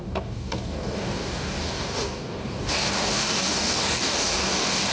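High-pressure water jets of a Mark VII ChoiceWash XT touchless car wash spraying the car, heard from inside the cabin over a low hum. A few light taps come in the first second, then about three seconds in the spray reaches the car and a loud steady hiss sets in.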